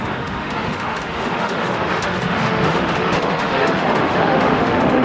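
A formation of BAE Hawk T1 jet trainers flying past, their jet engine noise a dense rush that grows steadily louder.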